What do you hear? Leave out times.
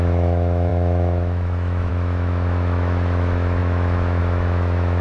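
Exhaust of an Alfa Romeo 159 1750 TBi turbocharged four-cylinder, with a downpipe and its mid silencer removed, droning steadily as the car drives.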